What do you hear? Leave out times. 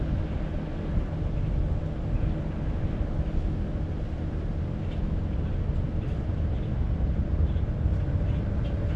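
Car driving slowly, a steady low rumble of road and engine noise with a faint steady hum, rising and falling only slightly.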